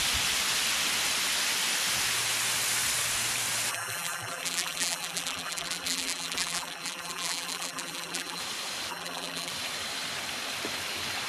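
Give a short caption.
Small waterfall splashing over rocks.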